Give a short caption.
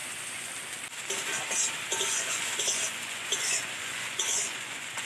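Sliced onions sizzling in a little refined oil in an iron kadai.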